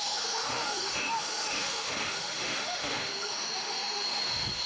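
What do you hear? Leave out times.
Narrow-gauge steam train coaches rolling along, wheels clattering over the rail joints with some squeal.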